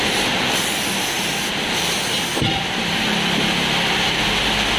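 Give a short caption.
Aerosol cleaner hissing as it is sprayed from a can onto an engine's timing pulley.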